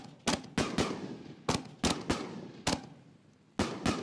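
Consumer firework canister shells going off in the sky: about ten sharp bangs in quick, uneven succession, each trailing off in a rolling echo.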